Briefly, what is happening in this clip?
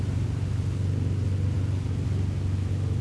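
A tow boat's engine droning steadily at cruising speed, over the rushing, churning water of its wake.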